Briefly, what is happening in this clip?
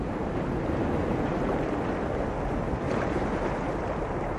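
Sea surf washing ashore.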